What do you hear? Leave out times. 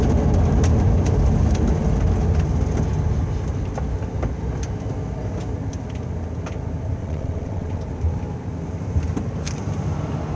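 Ford 450 Class C motorhome's Triton V10 engine and road noise heard from inside the cab.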